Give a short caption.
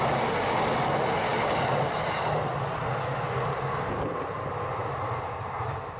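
JR East E233-7000 series electric commuter train running past.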